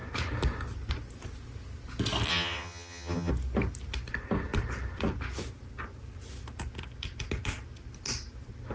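Small plastic LEGO Technic pieces clicking as black pins are pushed into grey connectors and handled: scattered light clicks, the sharpest two near the end.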